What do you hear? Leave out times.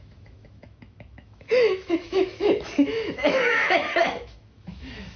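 A man laughing in two stretches, with a few faint clicks between them.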